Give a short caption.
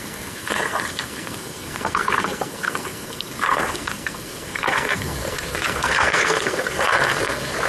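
Paddle strokes splashing and water sloshing along the hull of a solo canoe under way.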